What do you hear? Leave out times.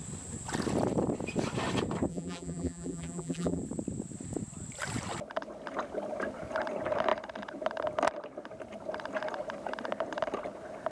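A fiberglass sea kayak being paddled: the paddle blades dip and splash in irregular strokes, and water washes against the hull.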